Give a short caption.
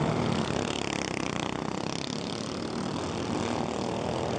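Several go-kart engines running hard around a dirt track, their buzz swelling and fading and rising and falling in pitch as karts accelerate out of turns and pass close by.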